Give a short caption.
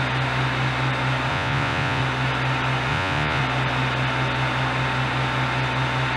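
Ender 3 Pro 3D printer running with a steady hum, a low pulsing tone under a few faint steady higher tones, while its extruder stepper motor is jogged from the control knob and turns.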